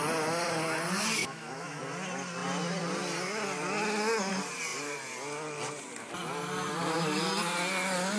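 Small two-stroke petrol engines of 1/5-scale RC off-road cars revving up and down over and over, their pitch rising and falling as the cars accelerate, brake and jump around the track.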